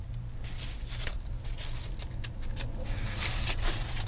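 Paper and stencils being handled: scattered soft rustles and light clicks, a little denser about three and a half seconds in, over a low steady hum.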